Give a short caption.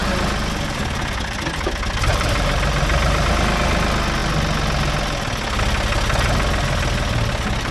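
Engine of an old backhoe running continuously under load as its front loader bucket pushes brush and dirt.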